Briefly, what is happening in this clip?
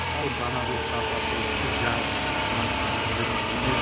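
Daewoo Nexia 1.6 16-valve E-TEC four-cylinder engine running with the bonnet open, a steady low engine note throughout.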